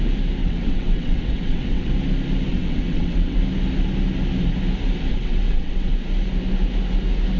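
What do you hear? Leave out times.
Inside a vehicle driving on a rain-soaked road: a steady engine hum over a constant rushing hiss of tyres and rain, with a strong low rumble.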